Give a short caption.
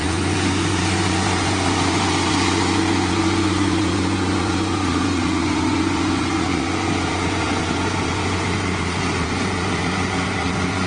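Diesel engine of a heavy road-building machine running steadily, a low even drone.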